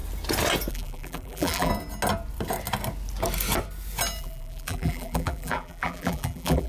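Metal clinks and knocks as a disc-brake caliper is handled and positioned against a steel brake disc and kart frame, a few of the knocks ringing briefly.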